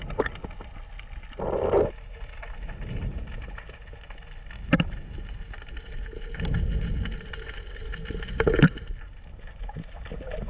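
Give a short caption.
Underwater sound picked up by a submerged camera: a steady multi-tone hum over a low rumble of moving water, broken by scattered sharp clicks and knocks.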